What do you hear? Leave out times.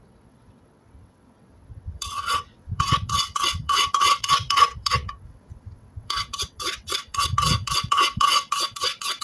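A metal spoon clinking rapidly and evenly against crockery, each strike ringing at a clear pitch, in long runs with short pauses.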